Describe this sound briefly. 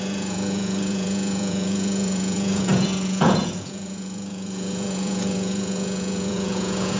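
Hydraulic single-die paper plate press running with a steady hum from its motor and hydraulic pump.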